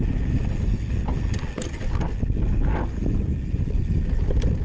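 Electric mountain bike riding a dirt singletrack: wind buffeting the camera microphone and a steady tyre-and-trail rumble, with a few sharp rattles from the bike about two seconds in and again near the end.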